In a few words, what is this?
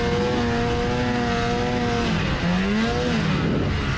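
snowmobile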